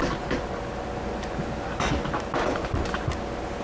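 A few light knocks and clicks at irregular times, the loudest pair about two seconds in and about half a second later, over a faint steady background.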